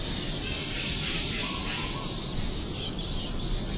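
Steady outdoor nature ambience: an even background hiss with a few faint, short, high chirps.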